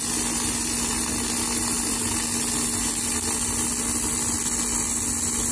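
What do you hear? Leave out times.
A welding robot's arc welding torch running a continuous weld: a steady hiss over a low steady hum.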